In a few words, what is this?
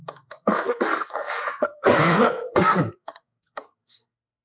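throat clearing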